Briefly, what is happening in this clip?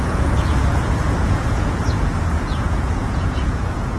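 Outdoor street ambience: a steady low rumble.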